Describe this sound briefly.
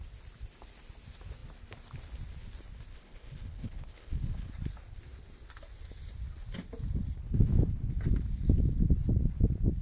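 Young heifers moving about in a straw-covered pen, their shuffling and scuffing heard as irregular low rumbles and short knocks.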